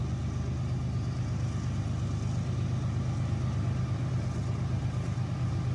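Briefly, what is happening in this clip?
Diesel locomotive engine running with a steady, deep drone that holds its pitch and grows gradually louder as it approaches.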